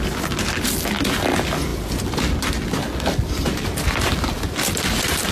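Crunching, scuffing steps on dry gravelly, straw-strewn ground as a Shetland pony's hooves shuffle about, with a few sharp clicks.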